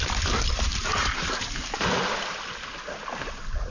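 Wet yellow Labrador retriever shaking water from its coat: a rapid run of flapping ear and collar slaps with spray that dies away within the first second, then quieter rustling.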